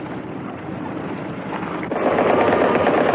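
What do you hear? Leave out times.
Rapid automatic gunfire.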